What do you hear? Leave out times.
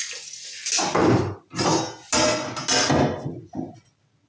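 Hand work on the edge of a plywood cabinet panel.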